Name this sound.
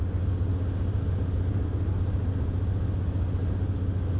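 airplane engine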